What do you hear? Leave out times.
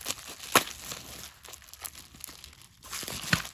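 Plastic packaging being handled and unwrapped, crinkling and crackling irregularly, with a few sharper, louder crackles.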